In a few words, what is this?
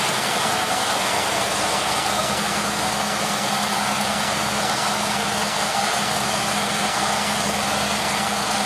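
motorcycle engine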